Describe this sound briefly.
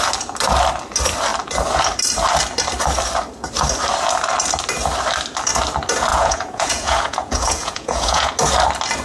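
Slotted wooden spoon stirring sugar-crusted peanuts in an aluminium pot: a dense rattle and scrape of nuts against the metal.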